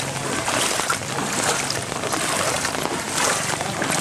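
Steady rain falling on a flooded street, drops pattering onto standing floodwater, with some splashing of the water.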